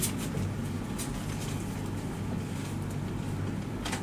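Steady low hum of a quiet theatre hall, with a few faint rustles and clicks.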